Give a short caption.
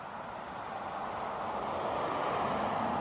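A vehicle passing by.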